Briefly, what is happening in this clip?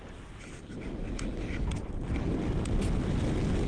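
Wind buffeting an action camera's microphone during a tandem paraglider flight.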